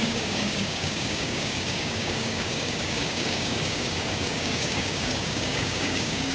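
Torrential downpour: heavy rain falling steadily as a dense, even hiss of rain on surfaces.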